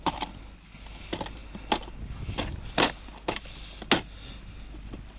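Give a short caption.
A string of irregular sharp knocks and clicks, a dozen or more, over a steady rush of wind noise on the microphone.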